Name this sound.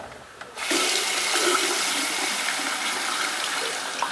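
water tap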